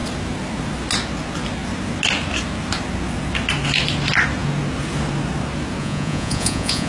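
Light, sharp clicks and taps of hard plastic discs as a small parrot picks them up in its beak and sets them down on plastic trays, scattered through the quiet, with a quick cluster of several about halfway through and a few more near the end.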